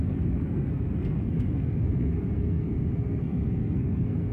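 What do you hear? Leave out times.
Airbus A320 cabin noise on approach: the steady rush of the engines and airflow heard inside the cabin.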